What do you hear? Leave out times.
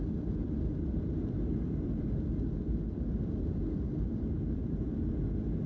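Boeing 737-800's CFM56-7B engines at takeoff thrust, heard from inside the cabin during the takeoff roll: a loud, steady, deep roar.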